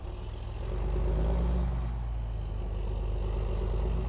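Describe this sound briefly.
Large John Deere tractor's diesel engine running steadily under load as it pulls a reversible plough through the soil.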